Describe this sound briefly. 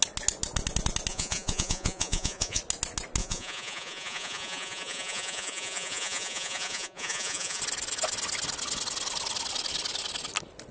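Hoe head being fitted onto its wooden handle.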